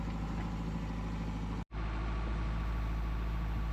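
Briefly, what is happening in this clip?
JCB Eco Xcellence backhoe loader's diesel engine running steadily under work, with three sudden breaks in the sound.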